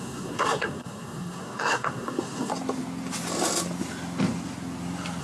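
Wooden box being shifted and pressed onto a plywood base by hand: a few short wood-on-wood scrapes and knocks, over a faint steady hum.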